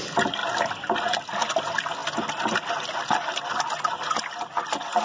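Warm tap water running in a steady stream into the primary fermenter bucket, splashing into the water already collected at the bottom.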